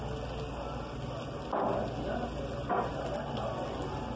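Plantain slices frying in butter in a pan, a steady sizzle, broken twice by a sharp knock about a second apart near the middle.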